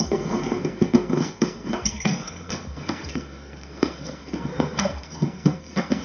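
Large corrugated cardboard box being opened by hand: flaps pushed and folded back, with scraping, rustling and a steady run of small knocks, and one louder thump near the end.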